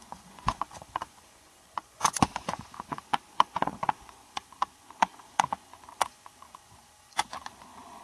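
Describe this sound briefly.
Scattered, irregular sharp clicks and knocks at uneven intervals, some loud, with low room noise between them.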